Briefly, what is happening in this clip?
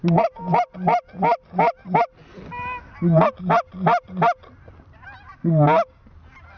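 Hand-blown goose calls imitating lesser Canada geese.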